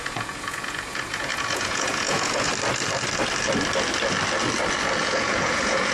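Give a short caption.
Model train running along the layout track.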